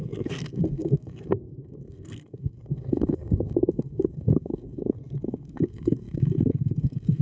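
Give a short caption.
Muffled low rumbling and knocking of water around a submerged camera, with scattered crackles.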